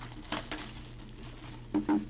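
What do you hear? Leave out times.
Plastic shrink wrap being torn and crinkled off a cardboard trading-card box, with a few sharp knocks as the box is handled and set down on a table.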